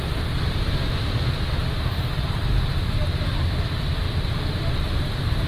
Zhonghua Rd., Magong City - Traffic Sound
Traffic Sound, In the side of the road